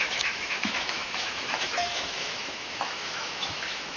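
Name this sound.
puppy claws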